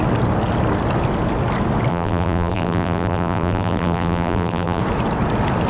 Under Langevin Bridge, Calgary, AB, Canada - Bow River
The river was partially frozen so like the idiot i am, i sat on the rocks and placed the recorder on the ice. Weird night river. Also, I thought someone was behind me the entire time I was there, but there were only geese.
Zoom H4N Recorder